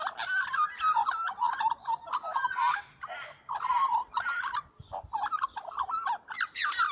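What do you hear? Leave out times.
A young magpie warbling.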